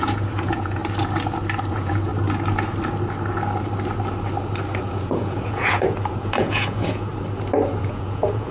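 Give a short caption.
Chunks of peeled taro sliding off a plate into a pot of chickpeas in water, with soft wet splashing.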